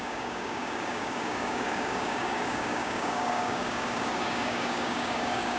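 Fire truck's engine running at a fire scene: a steady, loud mechanical rush with a faint steady whine over it.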